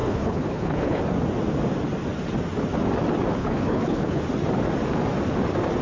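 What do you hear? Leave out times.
Loud, steady rushing noise with no pitch, swelling and dipping slightly now and then.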